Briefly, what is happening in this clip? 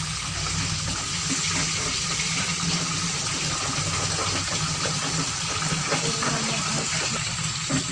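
Water running steadily from a tap into a stainless-steel sink.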